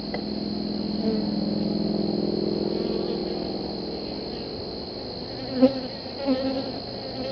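Honeybees buzzing around an open hive: a low hum that swells for a few seconds as bees fly close, then fades, with a few short louder sounds near the end.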